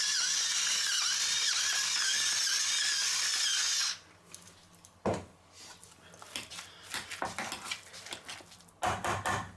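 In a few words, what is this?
electric motor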